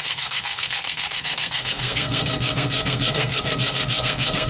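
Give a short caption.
Hand sanding of a small knife part: quick, continuous back-and-forth strokes of abrasive paper on the piece.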